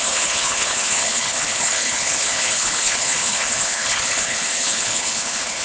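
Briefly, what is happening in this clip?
Engine-driven portable band sawmill running steadily while its blade saws through rambutan wood.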